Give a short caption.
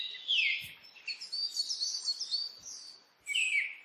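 Birds singing in short phrases of quick chirps and falling whistles, with brief pauses between the phrases.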